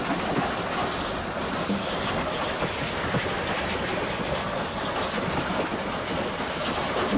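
Hailstones pelting down in a hailstorm: a loud, steady, dense patter of countless small impacts on the ground and garden.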